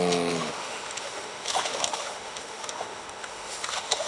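Small waves lapping against the rocky shore and a wooden post, with a few brief soft splashes about two seconds in and near the end. It opens with the held end of a man's drawn-out spoken vowel.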